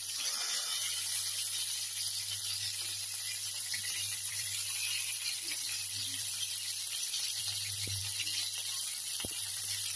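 Chicken wings sizzling in hot oil in a frying pan, a steady hiss, with two light knocks near the end as a wooden spatula shifts them in the pan.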